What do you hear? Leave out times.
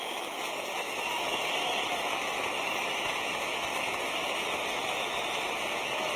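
A large concert-hall audience applauding steadily, with a few scattered cheers.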